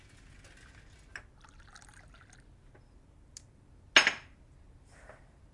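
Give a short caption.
Tea pouring from a porcelain teapot into a small china cup, with light clinks of china.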